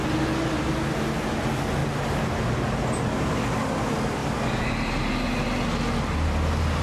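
Lathe running steadily: an even rushing noise over a low, constant hum.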